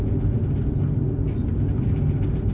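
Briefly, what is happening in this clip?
Steady cabin rumble of an Airbus A330-200 taxiing, heard from a window seat over the wing: the jet engines at low power make an even low hum, with a few faint clicks.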